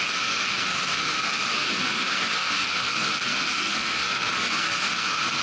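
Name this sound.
rain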